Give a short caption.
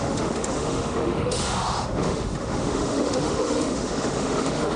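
Wind rushing over a helmet-mounted action camera's microphone, mixed with the rumble of a mountain bike's knobby tyres rolling fast over packed dirt trail. The noise runs on unbroken apart from several brief dips.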